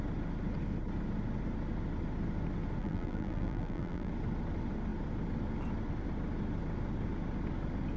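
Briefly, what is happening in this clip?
Steady low rumble of an idling vehicle engine, unchanging in level throughout.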